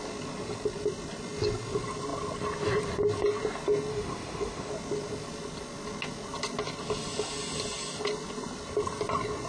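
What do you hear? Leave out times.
Scuba diver's breathing gear heard underwater.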